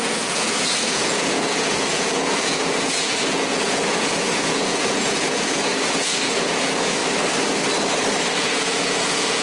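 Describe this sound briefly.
Industrial machinery running: a steady mechanical noise with a low hum, and a short hiss now and then.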